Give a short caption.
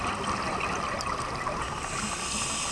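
Scuba divers breathing through their regulators, heard underwater.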